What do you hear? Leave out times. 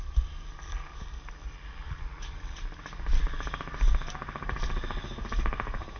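Footsteps and brushing through leafy undergrowth, with irregular thumps of a body-worn camera being jostled.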